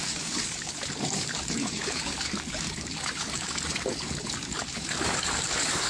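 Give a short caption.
Water splashing and trickling as a man wading in a fish trap scoops fish with a round hand net, water streaming off the net and fish splashing at the surface.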